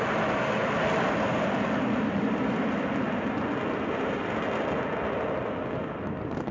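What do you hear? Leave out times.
Military jet engine.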